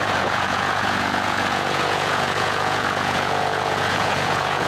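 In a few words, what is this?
aircraft engine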